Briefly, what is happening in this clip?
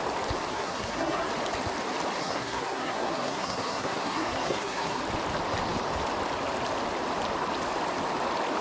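River water rushing steadily over stones.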